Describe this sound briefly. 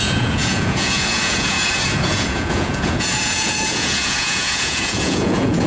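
Covered hopper cars of a mixed freight train rolling past: a steady rumble of steel wheels on rail.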